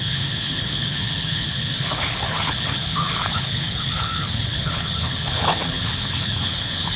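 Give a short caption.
Outdoor ambience of a steady insect drone over a low hum.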